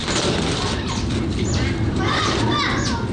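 Leaves and vines rustling as they are pulled off wire fencing, with short, high-pitched animal chirps repeating throughout and a brief flurry of calls about two and a half seconds in.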